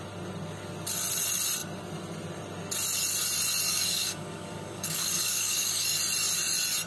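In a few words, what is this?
lapidary wheel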